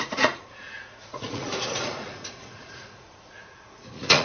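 Clay Römertopf roaster being set onto an oven's wire rack and slid in: a few clinks, then a scraping slide. A sharp clunk comes near the end.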